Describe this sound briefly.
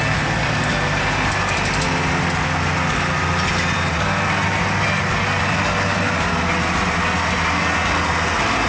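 Valtra tractor's diesel engine running steadily under load, driving a McHale Fusion baler-wrapper as it works through cut grass.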